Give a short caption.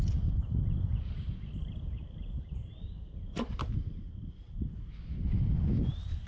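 Arrows shot from a bow at a hanging target.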